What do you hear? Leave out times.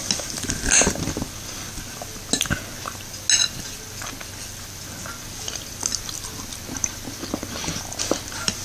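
Close-up chewing and mouth sounds of someone eating a homemade pastry, with scattered sharp clinks of a knife and fork against a ceramic plate.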